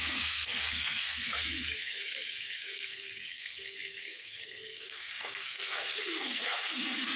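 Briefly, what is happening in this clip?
Chopped garlic sizzling in hot oil and ghee in a kadai, a steady hiss.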